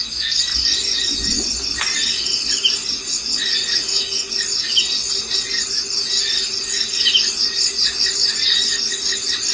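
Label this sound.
engine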